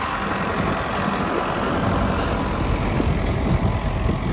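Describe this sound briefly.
Diesel engine running steadily at idle, a low even hum.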